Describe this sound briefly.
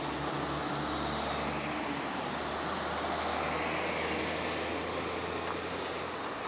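Steady road traffic noise: vehicles passing and swelling in and out.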